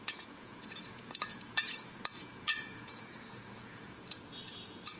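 Small pieces of fried coconut tipped from a steel dish into a steel bowl of batter: a scatter of clinks and taps of steel on steel, some ringing briefly, thinning out after about three seconds.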